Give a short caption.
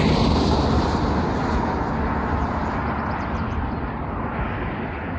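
A road vehicle passing by.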